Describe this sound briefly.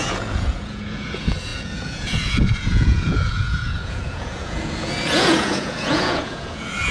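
Onboard audio from a 1/8-scale electric RC on-road car on a 6S LiPo: its brushless motor and drivetrain whine rises and falls with the throttle over a heavy rumble of tyres and wind on asphalt.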